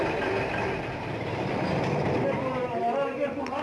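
Steady running of the engine-driven air compressor on a borewell flushing rig, a constant machine noise, with men's voices coming in faintly over it near the end.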